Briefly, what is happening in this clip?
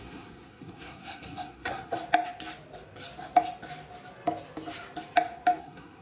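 Wooden spatula knocking and scraping against a nonstick kadai, about a dozen irregular taps, each with a short ring. The spatula is stirring a bay leaf and a dried red chilli in hot mustard oil to temper them.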